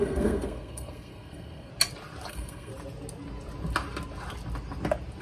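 A metal spoon stirring and scraping through a pot of boiling pelau, with wet sloshing of the thick liquid and sharp clinks of the spoon against the metal pot, the loudest about one and a half seconds in. The cook is working the rice off the bottom of the pot, where it is sticking.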